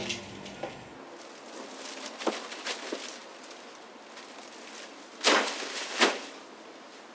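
A plastic trash bag rustling as it is handled and set down, with two louder crinkles near the end and a few faint scuffs before them.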